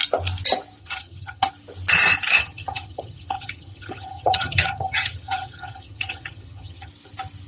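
Wooden spatula stirring cashew nuts in melted butter in a non-stick pan: irregular knocks, clicks and scrapes of the spatula and nuts against the pan.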